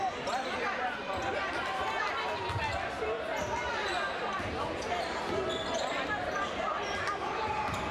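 Basketball dribbling on a hardwood gym floor, with voices from the crowd and players calling out throughout, all echoing in the large gym.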